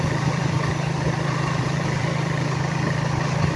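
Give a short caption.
Motorcycle engine running at a steady cruise, an even drone with road noise and no change in speed.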